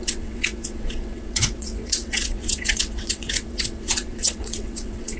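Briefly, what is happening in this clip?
Precision screwdriver turning a small screw out of a laptop's metal hinge bracket.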